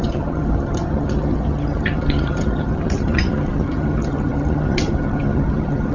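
Eating by hand: faint, irregular soft clicks and squishes as fingers pick apart a fried fish on a plate, mixed with chewing, over a steady low hum.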